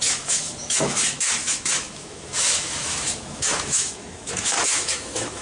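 A string of short, irregular rustles and clicks, handling noise from a handheld camera moving close around a refrigerator, with a sharper knock about half a second in and another near the end.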